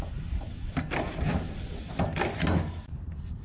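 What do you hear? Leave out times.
Floor-standing bicycle pump worked by hand in a run of quick strokes, each a short rush of air. The strokes force air through the fuel line into a Lectron carburettor's float bowl to push out the gasoline and clear the clog that keeps the bike from starting.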